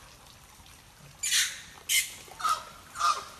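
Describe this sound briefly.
Rhesus macaques belly-flopping into a river.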